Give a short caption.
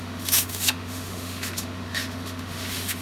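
A piece of cardstock being torn by hand in a few short rips, with paper rustling and sliding between them, over a low steady hum.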